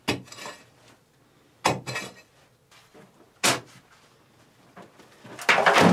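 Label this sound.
shovel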